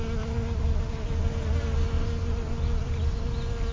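Honeybee flying close to the microphone: a steady, even wingbeat buzz that cuts off abruptly at the end.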